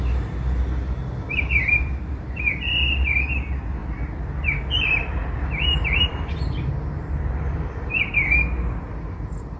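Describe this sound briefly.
Birds chirping.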